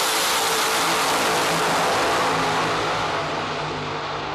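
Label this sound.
drag racing car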